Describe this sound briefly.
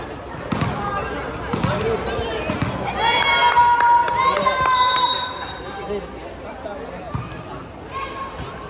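Volleyball game: sharp thuds of the ball being struck and landing several times, over children's voices calling and shouting.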